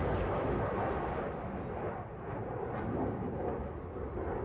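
Military jet flying over: a loud, steady jet roar that dips briefly about two seconds in and then swells again.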